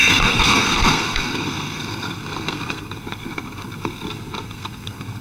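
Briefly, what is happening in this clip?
Film fight soundtrack of sharp metallic clangs and strikes coming irregularly, several with a short high ring.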